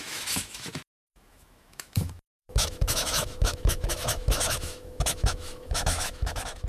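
Pen scratching on paper in quick, irregular strokes, starting about two and a half seconds in, with a brief scratch at the start and a single click about one and a half seconds in. A faint steady hum lies underneath.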